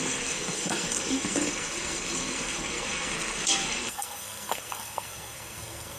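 Chicken gizzard and leg pieces sizzling in a black iron wok while a slotted metal spatula stirs them. A few scrapes and clinks of the spatula against the pan can be heard, the sharpest about three and a half seconds in. Shortly after that, the sizzle drops to a quieter level.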